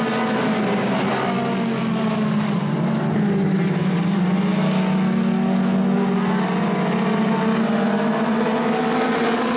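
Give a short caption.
A field of four-cylinder mini stock race cars running laps together, many engines overlapping into one steady, loud sound.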